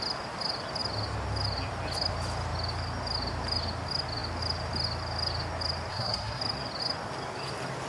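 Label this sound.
insect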